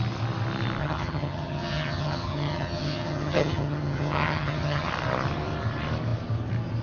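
Large scale RC model CH-113 Labrador tandem-rotor helicopter running on the ground, its two rotors turning with a steady low drone and a thin motor whine.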